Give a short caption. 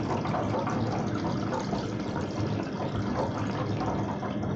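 Water poured from a bottle into a washing machine, running and splashing steadily.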